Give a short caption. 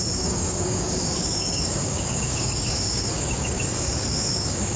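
Cicadas singing in the trees.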